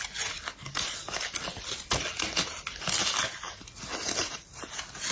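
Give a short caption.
A sheet of origami paper being handled, folded and creased by hand: faint, irregular rustling and crinkling with many short, sharp crackles.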